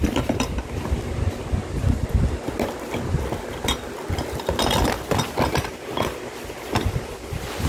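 Cardboard box of a toy airplane model being handled and opened by hand: scattered taps, scrapes and rustling of the flaps, with a sharp click about two and a half seconds in and a cluster of knocks about four and a half seconds in.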